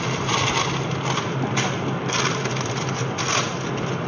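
Paper being handled, rustling and crinkling in irregular bursts, with one louder crinkle near the end.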